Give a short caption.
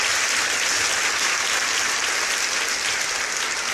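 Crowd applauding, a dense patter of clapping that fades out gradually.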